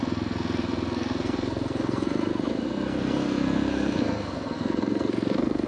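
Suzuki DR650's single-cylinder four-stroke engine running steadily as the motorcycle is ridden, its sound dipping briefly about four seconds in before picking up again.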